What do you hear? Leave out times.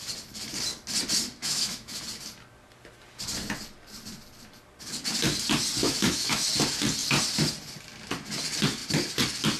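Hobby servos of a 24-servo hexapod robot whirring and chattering as its legs step, with rapid clicks of the feet and joints on a hardwood floor.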